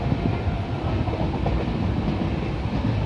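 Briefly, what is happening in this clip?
Passenger train running, heard from an open coach doorway: wheels clattering steadily over rail joints.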